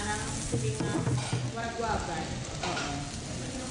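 Slices of samgyeopsal pork belly sizzling steadily on a hot tabletop grill plate.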